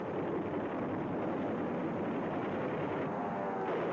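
Engine of a WWII warplane droning over a loud, rushing wash of noise, its pitch wavering up and down.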